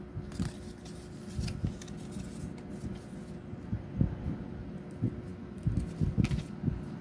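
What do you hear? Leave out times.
Folded paper being handled.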